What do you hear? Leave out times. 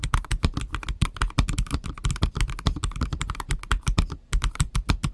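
Typing on a stock GAS67 mechanical keyboard with Akko Starfish switches and Terra PBT dye-sub Cherry-profile keycaps.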